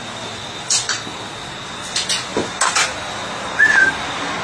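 A dog moving on a hard floor gives several sharp clicks from its claws and chain collar, mostly in the first three seconds. About four seconds in comes one short, high steady tone.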